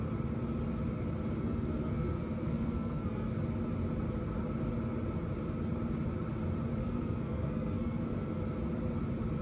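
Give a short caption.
Steady cabin noise of an Airbus A320-216 in flight, heard at a window seat over the wing: the constant drone of its CFM56-5B turbofan engines and rushing air, with a steady low hum.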